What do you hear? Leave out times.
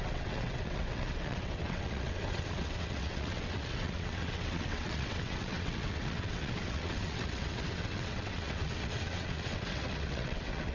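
Freight cars of a long CSX mixed freight train rolling past, covered hoppers and tank cars: a steady rumble of steel wheels on rail, strongest in the low end.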